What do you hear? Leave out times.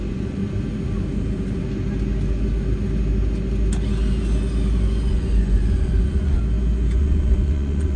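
Boeing 757-300 jet engines at taxi power heard inside the cabin: a steady low rumble with a constant engine whine.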